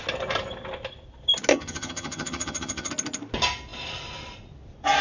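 Steel floor jack being worked under a pickup's rear axle: metal clanks and scraping, then a sharp click and a fast even run of clicks, about ten a second, for nearly two seconds. A short squeal comes near the end.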